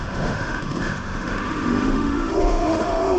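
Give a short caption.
Dirt bike engine being ridden hard off-road.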